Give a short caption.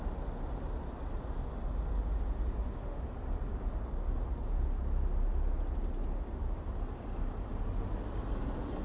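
Dense city traffic heard from among the cars: a steady wash of car and bus engines and tyres in a slow-moving jam, with a low wind rumble on the microphone of the moving bicycle.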